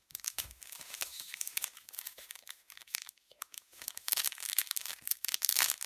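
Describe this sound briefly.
Foil booster pack wrapper crinkling and tearing as it is squeezed and torn open by hand.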